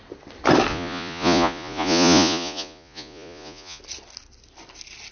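A hand scooping a handful of light, porous white stones from a heap, the stones crunching and grating against each other for about two seconds, then a few small clicks as they settle in the palm.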